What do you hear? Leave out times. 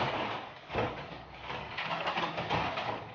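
Plastic water jugs knocking, bumping and scraping against each other as they are handed up and stacked in a truck's cargo box. There are several sharp knocks spread through a steady clatter.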